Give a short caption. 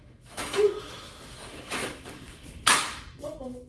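Thuds and knocks of boxes and objects being moved and set down in a room.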